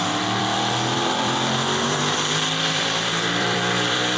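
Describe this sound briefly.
Pulling tractor's engine running flat out as it hauls the weight-transfer sled down the track.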